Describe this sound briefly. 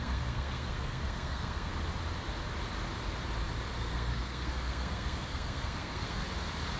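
Steady road traffic noise from cars on a wide road.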